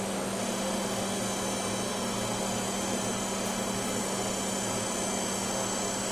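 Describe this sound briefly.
Steady workshop machine hum with a constant low drone.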